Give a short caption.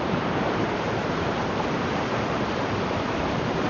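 Rushing river whitewater.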